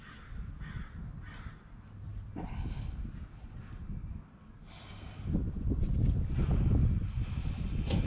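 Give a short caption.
Hands working among engine-bay hoses.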